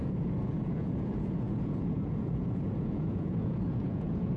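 Steady low rumble of an airliner cabin in flight: constant engine and airflow noise heard from a passenger seat.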